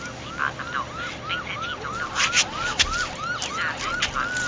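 Siren yelping, a fast rising-and-falling wail about three times a second, that changes to one long falling tone near the end.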